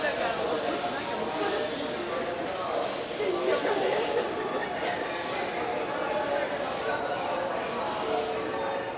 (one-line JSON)
{"title": "Akihabara Tokyo - Shopping mall.", "date": "2019-11-03 20:58:00", "description": "Walking through a shopping mall in Akihabara - Electric Town.\nRecorded with Olympus DM-550", "latitude": "35.70", "longitude": "139.77", "altitude": "16", "timezone": "Asia/Tokyo"}